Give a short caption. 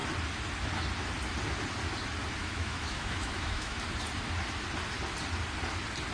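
Heavy rain hitting the windshield and roof of a moving car, heard from inside the car, with scattered sharp drop ticks over a steady low rumble.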